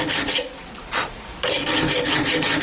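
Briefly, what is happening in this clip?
A hand file rasping along the edge of an old steel Gilpin axe head clamped in a vice, in quick repeated strokes, smoothing off rough, pitted edges.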